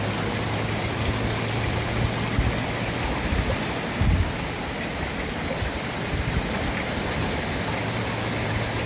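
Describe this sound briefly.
Shallow creek water running over rocks: a steady rushing hiss of flowing water.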